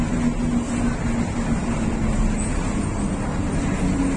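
Bus engine running steadily with road noise, heard from inside the bus while it drives, a low hum holding under the noise. A horn sounds briefly right at the end.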